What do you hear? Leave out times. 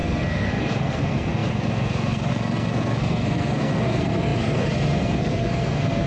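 Honda GB350's single-cylinder engine running steadily under way.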